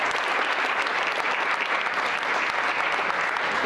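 Audience applauding steadily: dense clapping of many hands in a large room.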